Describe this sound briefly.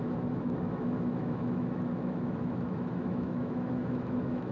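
Car driving at steady road speed: a constant engine hum with tyre noise on asphalt.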